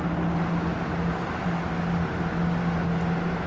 Maribor, Slovenia - city night ambience 7th floor
city heard at an open window, 7th floor of Maribor Hotel City. some drones and tones from unclear sources.
(PCM D-50)